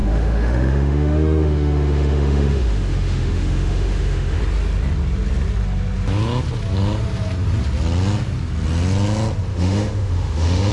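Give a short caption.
Off-road buggy engines revving up and down again and again as the buggies pull through deep mud.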